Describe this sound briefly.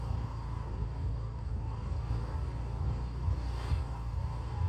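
Low rumble of a motor scooter riding slowly, with wind buffeting the microphone in uneven gusts.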